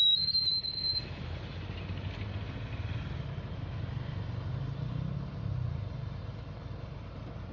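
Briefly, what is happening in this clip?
A truck engine runs with a steady low drone.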